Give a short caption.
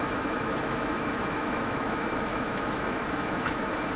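Steady background hiss and hum with scattered small clicks and knocks as hands work on the metal amplifier chassis, its fuses and its test leads.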